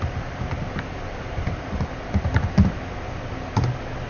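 Typing on a computer keyboard: scattered, irregular keystrokes, a few of them louder, over a low steady hum.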